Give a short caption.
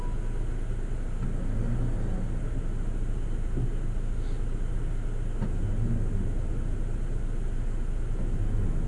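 Toyota FJ Cruiser's V6 engine and drivetrain heard from inside the cabin while it works through snow.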